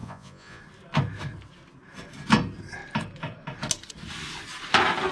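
Hand tools clicking and clanking on metal, a socket ratchet among them, while spark plugs are removed from a Chevy 396 big-block. Scattered single clicks and knocks, with a denser rattling burst near the end.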